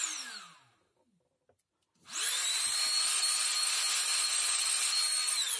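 Jimmy JV63 cordless stick vacuum's motor winding down to a stop, then about two seconds in spinning up with a quick rising whine, running steadily at full speed, and winding down again near the end. The vacuum now switches on and runs, after its sagging, unbalanced battery cells were balanced and recharged.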